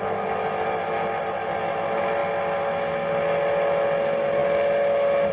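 Electric guitar through a custom reverb pedal pushed into self-oscillation, coming out of a guitar amp as a loud, sustained wall of ringing, overlapping tones. One tone grows stronger midway, and the whole sound fades near the end.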